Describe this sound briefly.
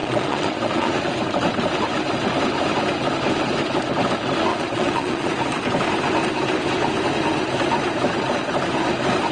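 MerCruiser stern-drive boat engine idling steadily while it warms up, running out of the water on flushing muffs.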